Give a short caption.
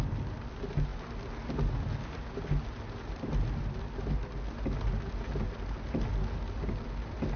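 Steady heavy rain hitting a car window, many irregular drops over a deep constant rumble.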